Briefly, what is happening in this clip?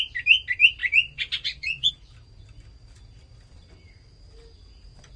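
Common iora (sirtu, cipoh) singing in three bursts.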